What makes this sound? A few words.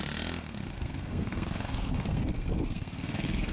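motorcycle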